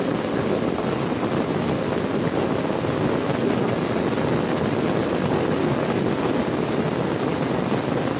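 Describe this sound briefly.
Heavy rain falling steadily: an even, dense hiss without let-up.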